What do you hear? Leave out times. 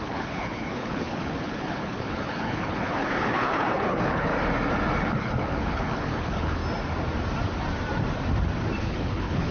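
Road traffic at a city intersection.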